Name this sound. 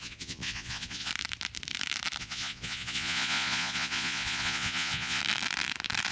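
firework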